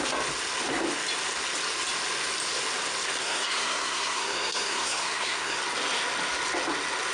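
Mussels and garlic sizzling steadily and faintly in hot oil in a Cookeo multicooker bowl set to browning, with a few short taps and rustles as spaghetti is pushed into the bowl by hand.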